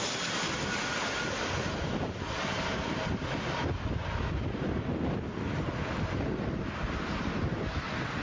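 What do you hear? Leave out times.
Twin-engine jet airliner's engines whining as it flies low overhead on final approach.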